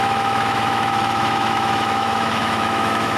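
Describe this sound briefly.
Rice-husk grinding mill driven by a small stationary engine, running steadily as it grinds rice husks, with a steady whine over the engine's hum.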